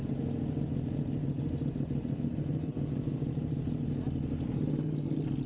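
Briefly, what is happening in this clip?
Ducati sport bike's exhaust idling steadily alongside other motorcycles.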